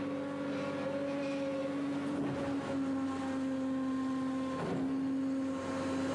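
Garbage truck running with its rear compactor working: a steady machine drone with a strong whining tone, which dips slightly in pitch about three seconds in. The truck is being run in.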